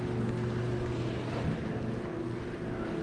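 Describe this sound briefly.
A steady mechanical hum with a few held low tones over a wash of background noise.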